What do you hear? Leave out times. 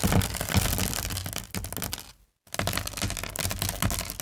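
Foley recording of gravel and small stones being stirred and crunched by hand in a shallow perforated-bottom tray: a dense crackling clatter of many small hard pieces. It comes in three separate takes divided by short, dead-silent gaps.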